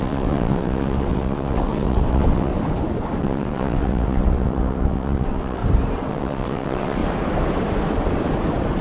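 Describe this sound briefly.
Sea waves washing and lapping steadily, with wind rumbling on the microphone.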